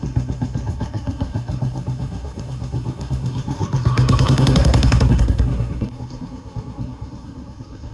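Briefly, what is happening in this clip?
Royal Enfield Bullet motorcycle's single-cylinder engine running with a fast, even exhaust pulse as it is ridden.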